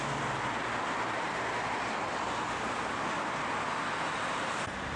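Steady road traffic noise, an even hiss of passing cars, that changes abruptly near the end.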